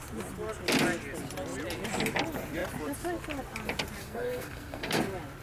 Les Andelys, France - Tourist going out
Recording of the american tourist of the Viking Kadlin boat, berthed like on the aerial view. They prepair a walk to the Château Gaillard, a famous old castle in Les Andelys (the name of this city is said Layz'Andlee). On the aerial view, I think the boat berthed is the Seine Princess, because of its colours.